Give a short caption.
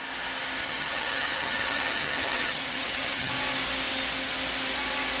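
Makino A55 CNC horizontal machining center running under power: a steady machine hum with a constant hiss.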